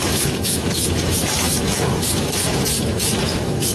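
A string of faint short hisses and rustles: a cologne atomizer being spritzed by hand, with clothing brushing a lapel microphone as the arm moves.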